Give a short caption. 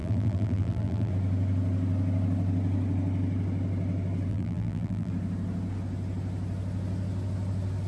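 1968 Buick Skylark's 455 V8 engine idling steadily.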